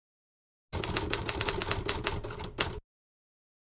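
Typewriter keys clacking in a quick run of about a dozen strikes, starting about a second in and stopping abruptly near three seconds, with one last harder strike set apart at the end.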